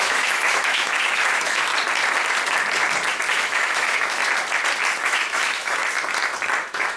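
Audience applauding: dense clapping that starts suddenly and thins to scattered claps near the end.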